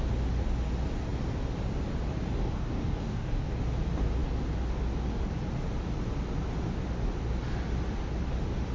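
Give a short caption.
Steady Manhattan street ambience: an unbroken low rumble of city traffic and street noise.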